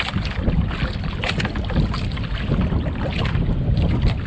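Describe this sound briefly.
Wind rumbling on the microphone over open sea, with water sloshing and slapping in short splashes against a small outrigger boat.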